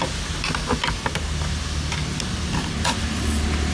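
Scattered faint, sharp clicks and taps of a small plastic adapter case and its circuit board being handled and pried apart.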